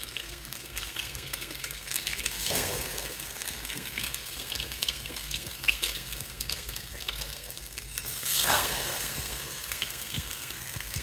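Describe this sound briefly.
Egg-soaked bread slices frying in oil in a non-stick frying pan as French toast, a steady sizzle with fine crackling.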